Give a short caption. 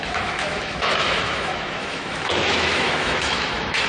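Four sharp thuds and slams with a ringing echo of a large hall.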